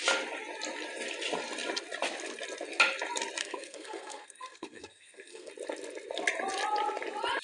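Water running into a vessel, its pitch rising near the end as the vessel fills, then stopping abruptly.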